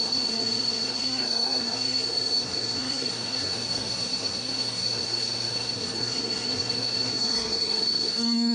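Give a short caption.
Leadwell V-50L vertical machining centre.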